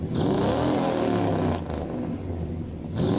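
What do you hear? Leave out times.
Lowered OBS Chevrolet K1500 Z71 pickup's 5.7-litre L31 Vortec V8, heard through a Magnaflow stainless steel cat-back exhaust, idling and revved in three throttle blips.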